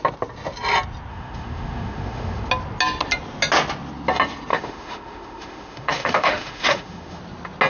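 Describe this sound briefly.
Glazed clay roof tiles clinking and knocking against each other and the roof as they are handled and laid.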